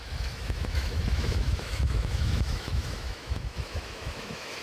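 Wind buffeting the microphone in uneven gusts over the wash of waves breaking against shoreline rocks.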